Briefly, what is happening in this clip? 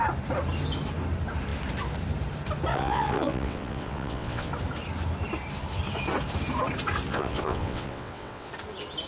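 Chickens clucking softly in short, scattered calls.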